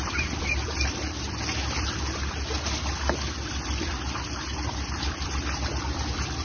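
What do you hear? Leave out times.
Hands washing in a shallow pool: water trickling and splashing, over a steady low rumble.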